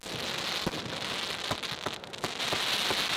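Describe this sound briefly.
Celtic Fireworks 'The Big Player', a 76-shot 1.4G firework cake with 25–30 mm tubes, firing: a rapid run of sharp launch shots and bursts.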